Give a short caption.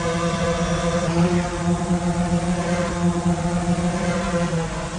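Steady hum of a multirotor drone's propeller motors, one constant pitch with small wavers.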